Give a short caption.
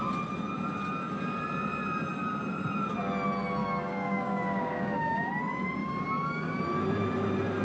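Fire engine siren heard from inside the cab.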